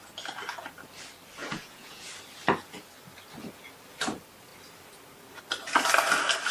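Cat-food tins and dishes being handled: a few scattered clicks and knocks, then about a second of rustling near the end.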